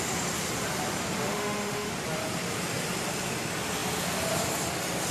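Steady street traffic noise: cars and motorbikes running along a busy town road, an even rush with a faint engine hum under it.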